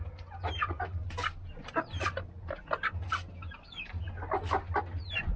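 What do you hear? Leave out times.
A mixed flock of hens clucking continuously while feeding.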